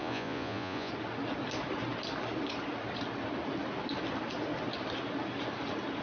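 Eating by hand: fingers mixing rice and chicken curry on a plate, with chewing. Scattered small squishes and clicks sound over a steady background hum.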